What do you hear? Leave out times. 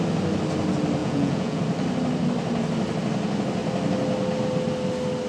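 Inside a moving ZiU-682G-012 trolleybus: a steady electrical hum over road and body noise.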